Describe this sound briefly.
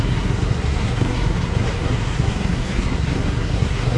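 Steady engine and road noise inside a moving vehicle: a low drone with an even hiss above it.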